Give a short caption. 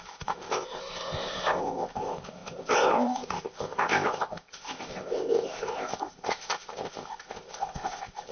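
A flock of hens clucking in short, irregular calls, with scattered sharp clicks, a few of them loud.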